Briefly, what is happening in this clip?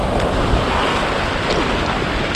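Small surf waves breaking and washing up over a sandy beach.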